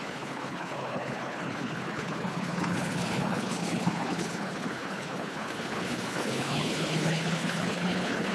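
Street traffic: a steady hiss of passing cars with a low engine hum that steps up slightly in pitch and swells about seven or seven seconds in.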